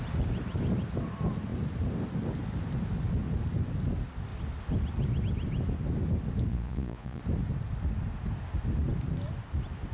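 Wind buffeting the microphone: a loud, uneven low rumble that surges and dips.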